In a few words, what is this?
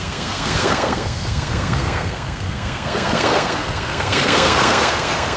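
ocean waves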